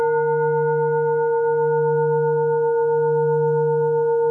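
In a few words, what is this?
singing bowl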